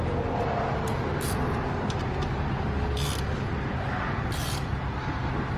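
A steady low machine hum in the background, broken by three short hisses about a second and a half apart.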